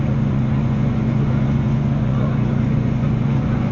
berlin, friedelstraße: baustelle - the city, the country & me: emergency repair of a power line
saturday night emergency repair of a power line
the city, the country & me: july 7, 2012
Berlin, Germany, 7 July 2012